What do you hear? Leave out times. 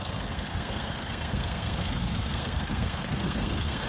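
The 2.2-litre four-cylinder turbodiesel of a 2014 Land Rover Defender 90 2.2 TDCi idling steadily at full operating temperature, heard from over the open engine bay.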